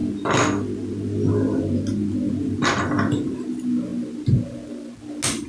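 K'nex plastic connectors and rods being snapped together by hand: three sharp clicks a couple of seconds apart, with a few softer ticks near the end, over a faint steady hum.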